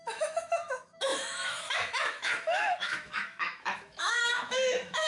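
Women laughing hard, a run of quick, even laughs in the middle and longer, higher laughing near the end.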